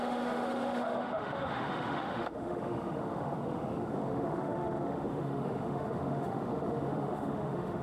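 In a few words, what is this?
air horn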